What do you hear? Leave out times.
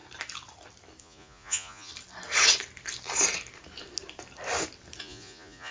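Close-miked wet chewing and lip-smacking of a person eating rice and chicken rendang by hand: short sticky clicks and smacks come irregularly, in clusters with quieter chewing between them.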